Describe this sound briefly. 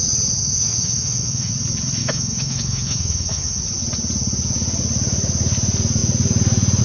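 Steady high-pitched insect chorus, shifting slightly in pitch a few times, over a low steady rumble.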